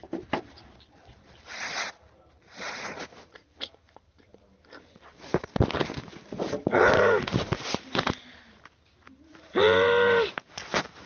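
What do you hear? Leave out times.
A person's voice making wordless vocal sounds in several short stretches.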